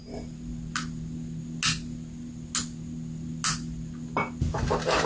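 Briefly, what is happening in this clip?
Brass lamp socket and small metal fittings handled on a wooden table.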